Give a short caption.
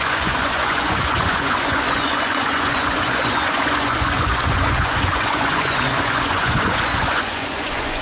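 Shallow stream running over a rock bed, a steady rush of flowing water.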